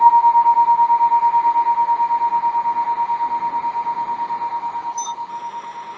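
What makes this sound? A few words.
meditation chime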